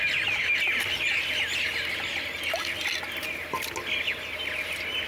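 Chickens and chicks calling continuously: a dense chatter of short, high peeps with clucks among them, and a few lower calls about two and a half and three and a half seconds in.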